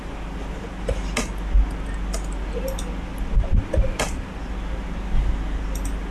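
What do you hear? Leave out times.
A handful of sharp, irregularly spaced clicks from a computer mouse and keyboard as points are picked and a length is typed in a drafting program, over a low steady hum.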